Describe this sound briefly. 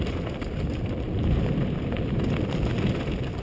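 Wind buffeting a helmet-mounted camera's microphone while a mountain bike rolls fast down a dirt singletrack, its tyres rumbling over the ground.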